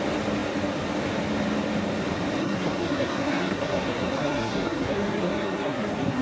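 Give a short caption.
Railjet train standing at the platform, its electric locomotive humming steadily with two held tones.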